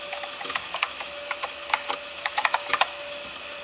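Typing on a Macintosh computer keyboard: a few irregular clusters of sharp key clicks, over a faint steady tone.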